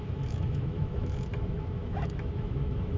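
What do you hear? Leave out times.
Fishing boat's engine running steadily under wind and sea noise, with a few sharp ticks on top.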